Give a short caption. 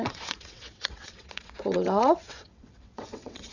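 Crinkling and rustling of contact paper being handled and cut with scissors.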